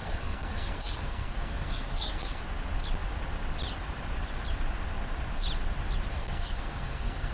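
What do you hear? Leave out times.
Small songbirds chirping.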